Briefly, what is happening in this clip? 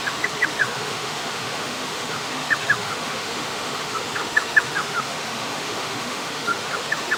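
Steady hiss of a small stream.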